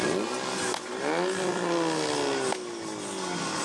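Car engines revving as cars pull away and drive past, the pitch climbing and then sliding down. Two sharp clicks, about a second in and near three seconds.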